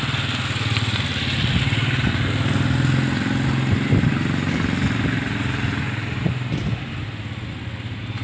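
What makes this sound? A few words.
vehicle engine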